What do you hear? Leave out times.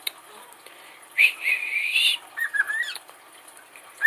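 Caged pet parrots, a cockatiel and a budgerigar, calling.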